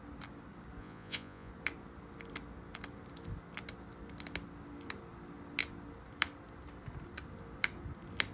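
Obsidian flakes snapping off the edge of a hafted knife blade under a pressure flaker: an irregular string of sharp clicks, some sharper than others, as the edge is pressure-flaked to sharpen it.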